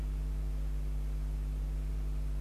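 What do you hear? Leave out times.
Steady low electrical hum with a faint hiss, unchanging throughout, with no speech.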